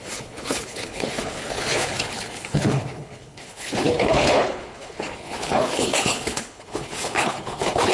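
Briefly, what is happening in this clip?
Plastic stretch wrap and a cardboard box being cut and torn open by hand: irregular crinkling, tearing and rustling in bursts, with the odd knock of cardboard.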